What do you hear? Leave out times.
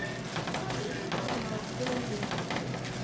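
Sliced gimbap being placed on a ceramic platter by hands in plastic gloves: a few light taps and knocks.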